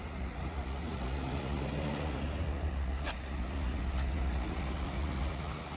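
City street traffic: cars and buses driving past with a steady low engine rumble that swells in the middle, with a few brief sharp clicks.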